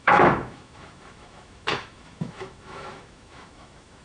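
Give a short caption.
Sawn ash boards being handled and stacked on a shelving rack: a series of separate wooden knocks and clunks at irregular intervals.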